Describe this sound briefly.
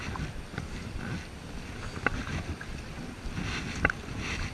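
Double-bladed kayak paddle dipping into the water and splashing with each stroke, with a low rumble of wind on the microphone underneath.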